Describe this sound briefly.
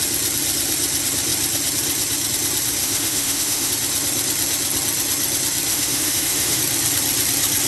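Powered-up Lego Technic model of the BMW S65B40 V8 with 32 valves and four camshafts, its plastic pistons, valve train and gears clattering as it turns.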